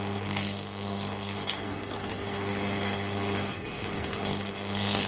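Neon sign transformer buzzing with a steady mains hum while high voltage arcs through a mains-tester safety screwdriver, adding a constant hissing sizzle as its tip burns. The sound cuts out briefly near the end.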